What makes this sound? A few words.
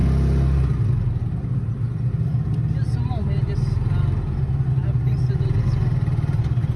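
motorcycle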